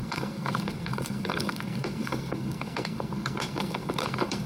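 Coffee bag crinkling and rustling as it is handled and its top is worked closed, in scattered irregular crackles and clicks.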